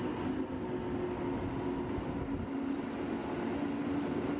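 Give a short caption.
Twelve-car JR Kyushu 415 series electric train pulling out and running past along the platform: a steady rumble of wheels on rails with a steady hum over it.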